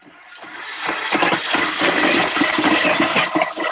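Stand mixer with a flat beater starting up in a stainless steel bowl of butter: its whirring rises over the first second or so, then runs steadily, with scattered clicks as the beater works the butter.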